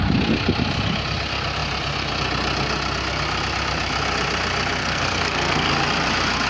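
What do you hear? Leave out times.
Mahindra Arjun 555 DI tractor's diesel engine running as it pulls a trailer heavily loaded with sugarcane.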